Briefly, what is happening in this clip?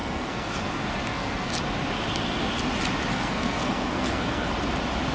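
Steady road traffic noise with a few faint ticks.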